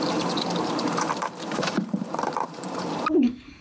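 A person chewing a chicken nugget close to the microphone, munching with small wet clicks and smacks for about three seconds before it stops.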